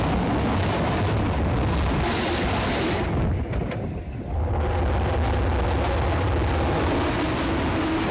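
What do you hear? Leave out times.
Diesel locomotive hauling a passenger train, its engine running as it approaches, under steady wind noise on the microphone.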